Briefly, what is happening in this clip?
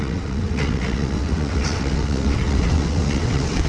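R68/R68A subway train passing on an elevated line, its steel wheels rumbling and clacking over the rail joints.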